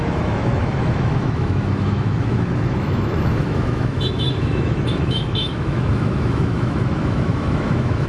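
Dense rush-hour motorbike and scooter traffic streaming past, engines running in a steady loud wash. A horn beeps several short times in quick succession around the middle.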